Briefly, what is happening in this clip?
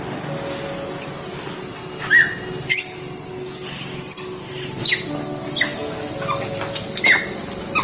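Young macaque whimpering in distress while being massaged.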